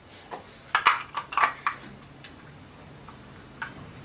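Plastic clicks and crackles of a small inkjet cartridge being handled and turned in the hands, a quick cluster about a second in, then a few faint ticks.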